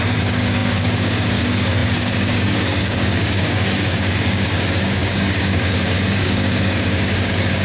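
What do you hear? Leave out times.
A window envelope patching machine running steadily: a constant mechanical hum and whir that does not change.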